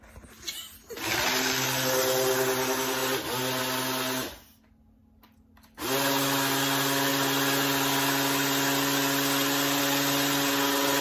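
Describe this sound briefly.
Countertop blender blending a strawberry smoothie.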